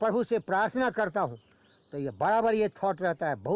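A steady high-pitched insect chorus, one unbroken trill, under a man's voice talking close to the microphone.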